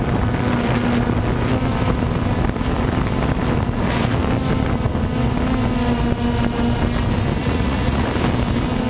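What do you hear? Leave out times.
Multirotor drone's electric motors and propellers giving a steady buzzing hum as it lifts off and climbs, heard from its on-board camera, with some wind rush on the microphone.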